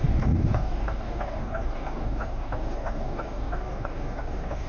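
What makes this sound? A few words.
indicator flasher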